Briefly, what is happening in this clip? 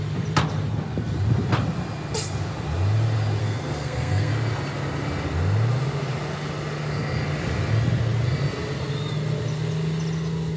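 Heavy diesel engines of a dump truck and a wheel loader revving up and settling again, over and over.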